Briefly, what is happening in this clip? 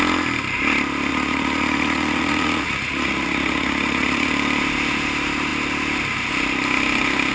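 Engine of a handlebar-steered vehicle under way on the road. It climbs in pitch and loudness, with about five brief dips and drops in pitch, as at gear changes.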